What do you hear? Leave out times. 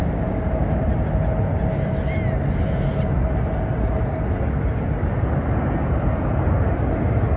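Jet airliner engine noise.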